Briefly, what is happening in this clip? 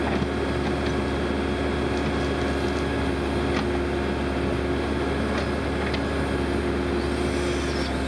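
Case 580L Turbo backhoe's turbocharged diesel engine running steadily under load while the hoe works, with a steady hum and a higher tone that drops out now and then. Occasional short knocks come from the bucket and dirt.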